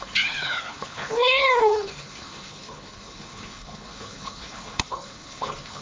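Tabby kitten meowing twice, about a second apart, each meow rising then falling in pitch, the second one longer. A single sharp click follows a few seconds later.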